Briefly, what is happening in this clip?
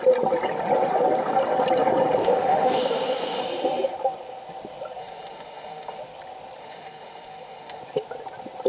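Scuba diver breathing through a regulator.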